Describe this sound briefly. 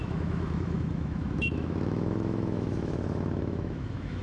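Motorcycle engines running steadily.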